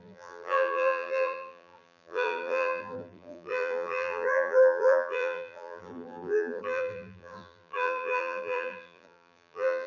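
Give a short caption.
A dog barking over and over in a shelter kennel, each bark on about the same pitch.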